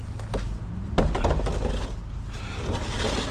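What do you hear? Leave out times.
Empty plastic beverage crates being handled and stacked, clattering and knocking against each other and the truck's metal liftgate in a string of sharp knocks. A steady low rumble runs underneath.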